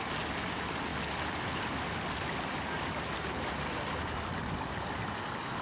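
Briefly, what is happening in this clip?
Steady rush of water flowing along a shallow concrete channel.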